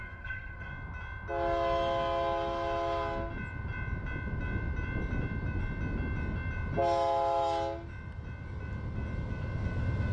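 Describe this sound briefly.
Approaching freight locomotive sounding its multi-chime air horn in the grade-crossing pattern of long, long, short, long, over the low rumble of the train. The last long blast is the loudest as the train draws near.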